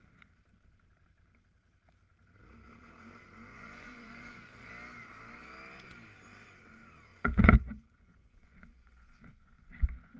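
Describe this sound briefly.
Can-Am Outlander 800R ATV's V-twin engine heard faint and muffled.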